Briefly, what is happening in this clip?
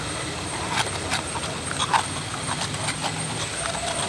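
Scattered metallic clicks, taps and scrapes as a steel sev press (murukku press) cylinder is filled with dough and its threaded screw-plunger lid is fitted on, over a steady low background hum.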